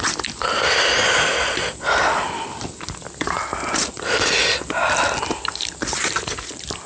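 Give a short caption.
Close-miked wet chewing and lip-smacking of rice and curry eaten by hand, a dense run of quick irregular mouth clicks.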